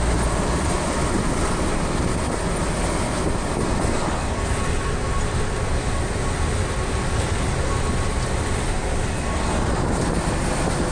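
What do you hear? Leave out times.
Truck engine and road noise heard inside the cab while driving: a steady, unbroken drone.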